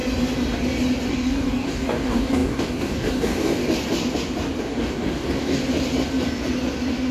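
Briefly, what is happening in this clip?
Autorack freight cars rolling past: a steady rumble of steel wheels on rail with a constant low hum and a few clacks.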